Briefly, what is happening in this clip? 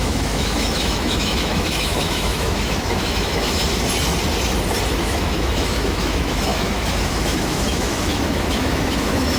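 InterCity Mk3 coaches of a push-pull train rolling past at moderate speed, the wheels clattering over rail joints in a steady run of clicks.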